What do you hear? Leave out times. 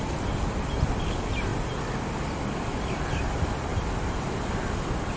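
Steady outdoor background noise with a low rumble and a few faint, short chirps now and then.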